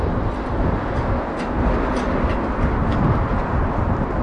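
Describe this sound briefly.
Steady city traffic noise from a wide multi-lane road.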